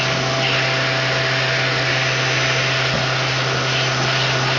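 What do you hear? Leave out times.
Vacuum cleaner running steadily with its nozzle drawn through a long-haired cat's fur, grooming her; the steady motor hum sits under a suction hiss that swells and fades as the nozzle moves over the coat.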